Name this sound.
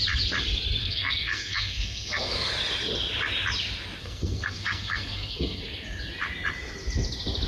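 duck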